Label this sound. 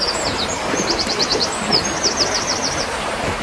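songbird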